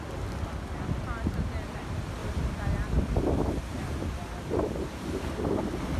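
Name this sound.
ocean waves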